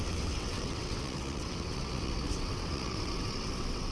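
Mercedes-Benz OH1626 coach's rear-mounted diesel engine running with a steady low rumble as the bus drives slowly past onto a ferry's car deck, with a brief louder swell near the end.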